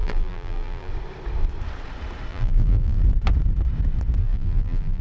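Wind buffeting the microphone: a low, gusty rumble that grows stronger about halfway through, with a few sharp clicks.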